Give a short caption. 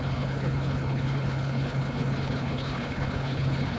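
Steady running noise inside a vehicle travelling along street-running streetcar tracks, with a constant low hum under an even rumble and a couple of faint ticks.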